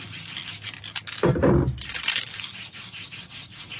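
Rustling and rubbing of a crumpled sheet being dabbed onto the wet spray paint of a painting to lift paint for texture, with one louder knock and crinkle about one and a half seconds in.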